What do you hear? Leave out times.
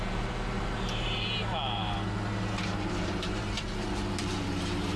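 International Harvester 2+2 articulated tractor's diesel engine running steadily under load as it pulls a chisel plow through the soil, heard from inside the cab.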